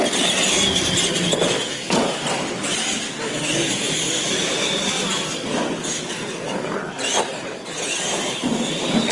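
Radio-controlled monster trucks racing, their motors and gears whining and rising and falling in pitch with the throttle, with tyres on concrete and a few sharp knocks from landings and bumps.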